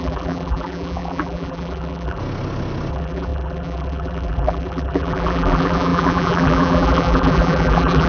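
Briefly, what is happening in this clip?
Safari vehicle driving across grassland: a low rumble of engine and tyres.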